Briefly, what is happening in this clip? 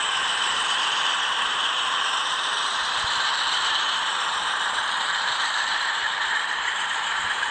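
HO-scale model freight train, a long string of coal hopper cars behind diesel locomotives, rolling past on the layout's track with a steady mechanical clatter of small wheels on rail.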